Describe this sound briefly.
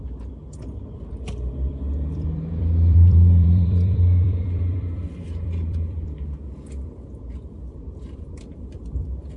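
Steady low rumble of a car idling, heard from inside the cabin, with scattered light clicks and crackles of a plastic food container being handled while eating.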